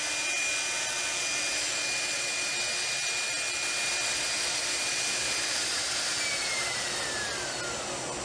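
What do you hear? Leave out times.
CNC router spindle running at 18,000 RPM with a steady high whine, over the hiss of the dust extraction, while cutting Baltic birch plywood.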